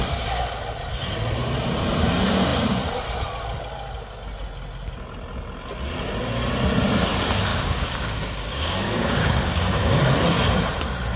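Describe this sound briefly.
Diesel engine of a Mercedes-Benz G-Class SUV working off-road, its note rising and falling several times as the driver gets on and off the throttle.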